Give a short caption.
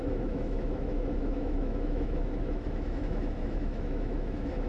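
Car driving, heard from inside the cabin: a steady low engine and tyre rumble.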